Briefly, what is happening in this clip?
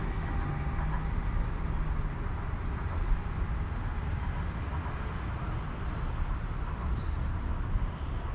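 Chikuho Electric Railway train pulling away: its traction motors whine, rising slowly in pitch and fading as it accelerates off.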